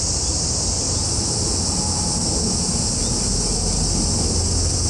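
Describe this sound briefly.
A dense, steady, high-pitched insect chorus shrilling without a break, with a low steady rumble underneath.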